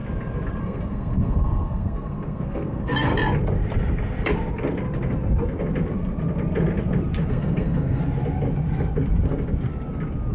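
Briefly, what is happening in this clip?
Yale 4,000 lb electric reach truck driving: its electric drive motor whines, the pitch rising and falling as the truck speeds up and slows, over a low rumble with scattered clicks and rattles.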